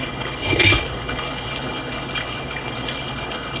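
A glass lid knocks down onto an electric skillet with a short ringing clank about a second in. After that, chicken drumsticks sizzle steadily in oil under the lid.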